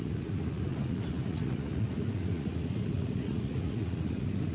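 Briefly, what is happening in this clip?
Airliner cabin noise on final approach: a steady low rumble of the engines and rushing air, heard from inside the passenger cabin, holding an even level throughout.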